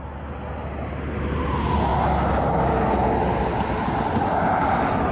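Road vehicle going by on the highway: tyre and engine noise swells over a couple of seconds, then holds.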